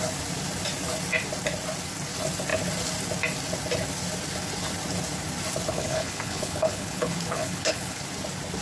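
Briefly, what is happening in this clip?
Chopped onion and garlic sizzling in oil in a non-stick pot as they are sautéed, with a spatula stirring and scraping through them and a few sharp ticks of the spatula against the pan.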